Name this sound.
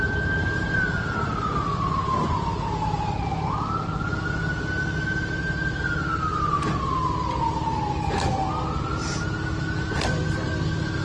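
siren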